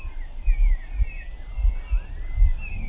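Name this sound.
birds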